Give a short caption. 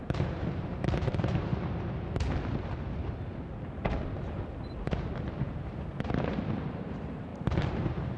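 Aerial fireworks shells bursting in quick succession: a steady run of sharp bangs and crackles, broken by several heavier booms that trail off into a rumble.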